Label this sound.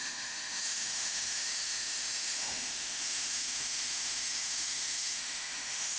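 steam locomotive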